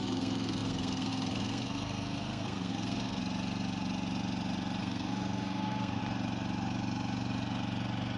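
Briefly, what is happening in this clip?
Mini excavator's small engine running continuously.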